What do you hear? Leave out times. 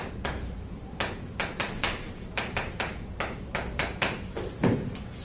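Chalk tapping and scratching on a chalkboard as a chemical structure is written.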